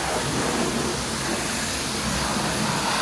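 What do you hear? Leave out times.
High-pressure water spray from a self-serve car wash wand hitting a car's bodywork.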